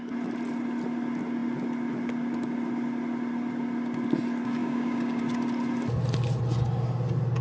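Hand ratchet with an extension and spark plug socket clicking in short, irregular runs as it loosens an old spark plug. Underneath is a steady low hum that drops to a lower pitch about two-thirds of the way in.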